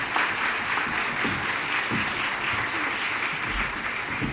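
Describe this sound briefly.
Audience applauding in a concert hall.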